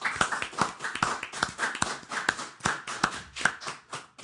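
A small group of people clapping their hands in a steady run of sharp claps that thins out and stops near the end.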